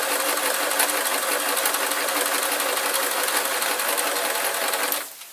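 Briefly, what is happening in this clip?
Singer electric sewing machine running steadily on a straight stitch through black sock fabric.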